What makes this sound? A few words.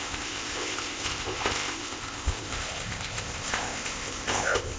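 frying rice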